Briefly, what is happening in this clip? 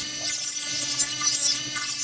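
Bench grinder running steadily with a constant motor hum while metal exhaust tube is ground against its wheel, a continuous shrill grinding hiss that rises and falls as the pipe is pressed on and moved.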